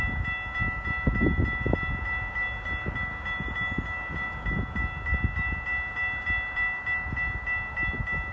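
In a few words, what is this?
crossing bell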